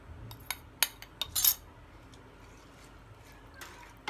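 Metal spoon clinking and scraping against a bowl several times as the last of the chicken stock is scraped out into the pot, followed by a couple of softer knocks from a wooden spatula stirring rice in a steel pot near the end.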